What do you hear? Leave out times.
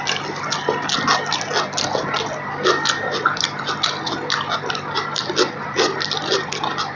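A person chewing mouthfuls of fish biryani eaten by hand, with a dense run of small mouth clicks.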